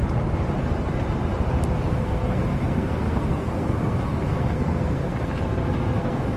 The sound of the impressive machinery that rotates and sweeps the wheel as it cuts it to coal seam.